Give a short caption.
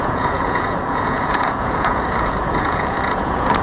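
City street traffic heard from a bicycle riding in the roadway: a steady rush of passing motor vehicles and road noise, with a few sharp clatters.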